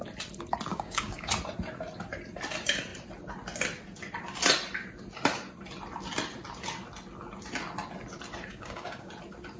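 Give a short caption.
German Shepherd chewing raw meat.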